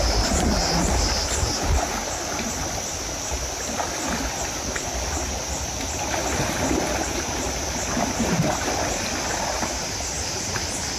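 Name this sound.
wading splashes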